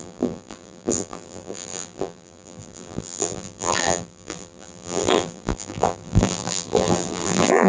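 A corgi puppy and a Vizsla playing on a dog bed: scattered short scuffles and taps. Near the end comes a longer, louder burst as the two dogs tussle.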